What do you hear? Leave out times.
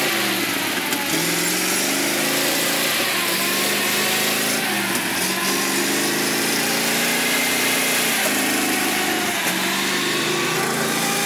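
A ZIL-131 army truck's petrol V8 engine, revved up and down over and over as the truck works through mud.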